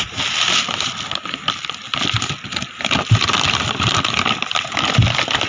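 Clear plastic packaging bag crinkling and rustling as it is handled and pulled open, with many small crackles and clicks.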